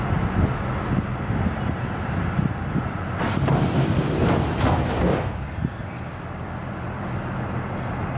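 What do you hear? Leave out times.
DR1A diesel multiple unit running, heard from aboard: a steady low rumble of engine and wheels on the rails as it rolls through the station.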